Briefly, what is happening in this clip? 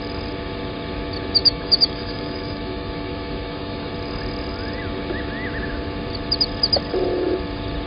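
Night-time bush ambience over a steady hum.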